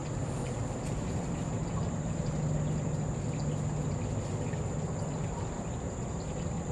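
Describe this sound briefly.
Steady outdoor background noise: an even hiss with a low hum underneath and no distinct events.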